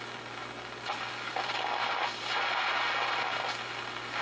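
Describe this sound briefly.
Philco 37-640 tube radio tuned across a shortwave band, its speaker giving steady static hiss over a low hum, with louder swells of noise and crackle from passing signals as the dial is turned. Reception on the band is weak.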